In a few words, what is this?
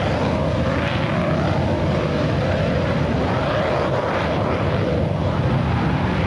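jet engine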